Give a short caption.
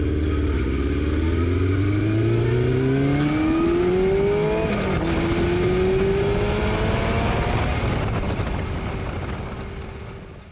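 Honda CBR600 inline-four motorcycle engine in a home-built reverse trike, revving and pulling away, its note climbing and dropping back again and again as it accelerates up through the gears.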